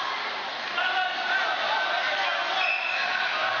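Spectators and coaches at a wrestling mat shouting and calling out over one another in a steady, unintelligible din of many voices.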